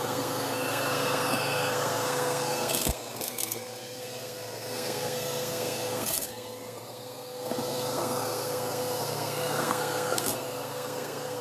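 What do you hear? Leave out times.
Bissell CleanView vacuum running over carpet strewn with sequins, beads, buttons and shell fragments, with a steady motor hum and a high whine. Light crunching and rattling comes as the debris is sucked up, with scattered sharp clicks of pieces hitting inside.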